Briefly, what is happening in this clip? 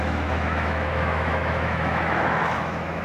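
Highway traffic with trucks driving by beneath, a steady low engine drone under tyre noise.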